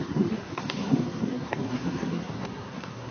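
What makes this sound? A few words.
tennis ball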